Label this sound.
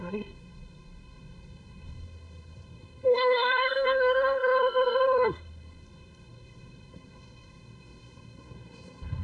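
cat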